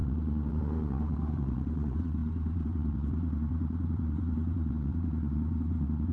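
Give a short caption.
Harley-Davidson Night Rod's V-twin engine running steadily at low speed in slow traffic.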